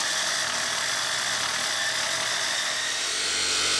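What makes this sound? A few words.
cut-off saw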